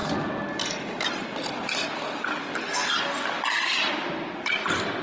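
Inline hockey play: sticks clacking and tapping against each other and on the rink floor in quick irregular knocks. There is a louder scraping clatter about three and a half seconds in.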